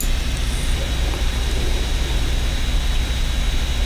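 A computer mouse clicking, two quick clicks close together about a fifth of a second in, over faint room tone with a steady hum.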